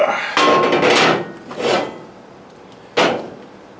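A heavy cast iron skillet scraping against the iron top of a cookstove: four short rasps in the first two seconds, then one sharper scrape about three seconds in.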